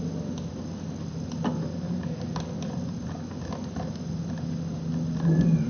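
Steady low hum and hiss of room noise, with a few faint scattered clicks.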